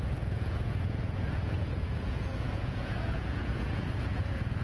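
Heavy rain falling, a steady hiss over a deep low rumble, with faint voices of people in the background.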